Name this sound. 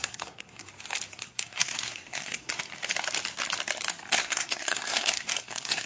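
paper packaging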